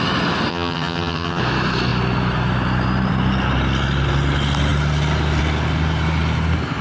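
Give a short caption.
A low, steady engine hum over outdoor background noise.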